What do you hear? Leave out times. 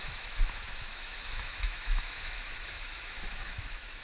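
Sea water washing and gurgling over a rocky reef shelf.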